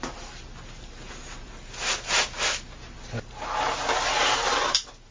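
Marker board panel and frame being shifted and handled: a few short rubbing scrapes, then a steadier scrape of about a second that ends in a sharp click.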